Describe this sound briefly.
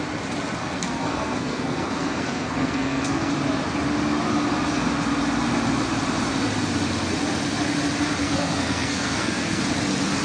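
City bus diesel engine and tyres on a wet road as the bus pulls past close by.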